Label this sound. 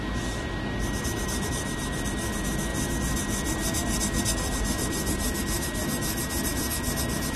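pencil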